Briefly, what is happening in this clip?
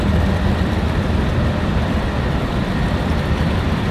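Marine diesel engines of a cargo ship and an assisting tugboat running, a steady low rumble.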